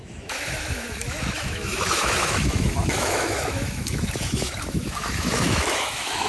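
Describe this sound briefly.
Wind buffeting the microphone, with water washing at the shore.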